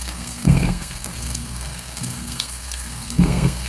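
Coated potato wedges frying in shallow oil in a pan: a steady sizzle with fine crackling, and two brief low thuds, about a second in and near the end.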